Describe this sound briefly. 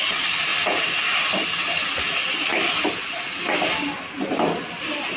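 Hot oil and spiced masala sizzling in a metal pot as freshly added bean seeds are stirred in with a wooden spatula. The spatula clicks against the pot now and then.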